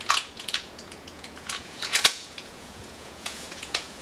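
A series of sharp, irregularly spaced clicks and taps, about half a dozen, the loudest cluster about two seconds in, over faint room hiss.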